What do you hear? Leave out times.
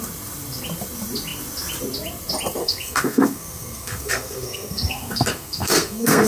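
Small hammer driving short nails through a metal strip into the head of a coconut coir broom.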